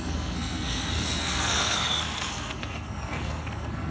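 Arrma Infraction 6S RC car's brushless motor whining as the car races past at full speed. The high whine falls in pitch as it goes by, with a rush of noise loudest about two seconds in.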